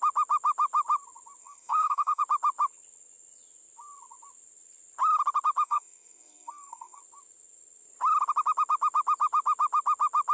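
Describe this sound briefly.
Wild-caught local zebra dove (perkutut) calling.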